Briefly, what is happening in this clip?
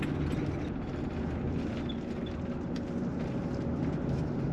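Plastic shopping bag rustling and cans and cartons knocking and clicking as groceries are packed into a small fridge.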